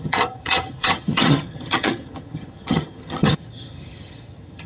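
Metalcloak aluminum tube fender being handled and set against the Jeep's body: a string of light metallic clunks and knocks, about eight in the first three and a half seconds, as it is positioned and its lower bolt is started.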